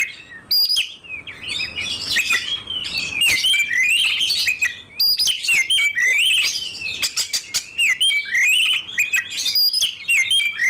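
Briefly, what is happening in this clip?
Oriental magpie-robin (kacer) singing loudly in aggressive 'fighting' mode (tarung): a fast, varied stream of whistles, chirps and gliding notes from its full repertoire, with only brief breaks.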